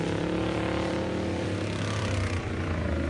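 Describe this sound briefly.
Range Rover P38's 4.6-litre V8 revving as it drives through mud, over the rush of the tyres churning the ground.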